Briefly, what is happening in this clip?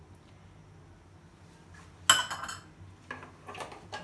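Metal spoon ticking lightly against a small glass bowl.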